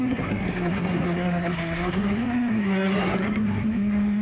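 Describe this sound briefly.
Ford Escort Maxi kit car's engine, heard from inside the cabin, running hard at high revs on a rally stage. Its pitch dips and rises again several times as the throttle comes off and back on, over steady road and tyre noise.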